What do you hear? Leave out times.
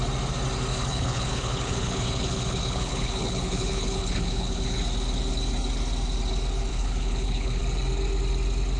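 CASE tandem drum roller's diesel engine running steadily as the roller compacts soil.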